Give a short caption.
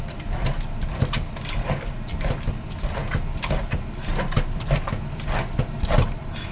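Wet squelching and squishing as handfuls of maesaengi (seaweed fulla) are kneaded and squeezed by hand in a plastic basin, washing the murky water out of the seaweed.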